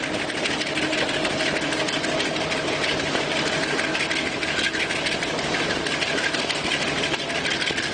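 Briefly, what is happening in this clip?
Kenya Railways diesel locomotive's engine running hard under load as it hauls the train, heard from the leading coach close behind it, over the steady rumble of the moving train.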